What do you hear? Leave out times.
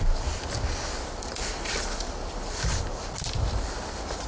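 Green sticks handled and snapped by hand in the snow: three or four sharp twig cracks.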